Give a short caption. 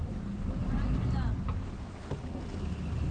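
Twin Suzuki outboard motors running in gear and churning the water while the boat sits stuck on a sandbar.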